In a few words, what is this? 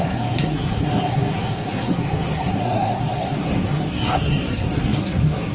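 traffic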